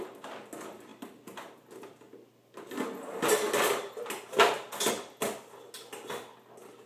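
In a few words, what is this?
dog bowl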